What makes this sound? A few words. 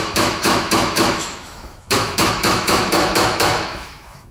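hammer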